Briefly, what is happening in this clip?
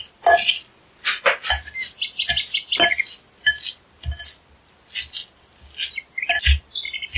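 A metal fork clinking and scraping against a glass bowl as feta and curd cheese are crumbled and mixed. The sharp clinks come irregularly.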